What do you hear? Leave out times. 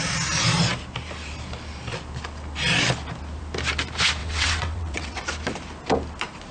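Sliding paper trimmer's cutting head drawn along the rail through black card.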